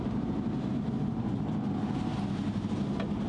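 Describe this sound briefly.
A fishing boat's engine running steadily at cruising speed, heard from inside the wheelhouse, with spray and water rushing along the hull as the bow cuts through the swell.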